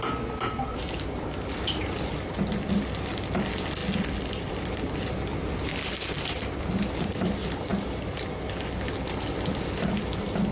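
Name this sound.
fork and bowl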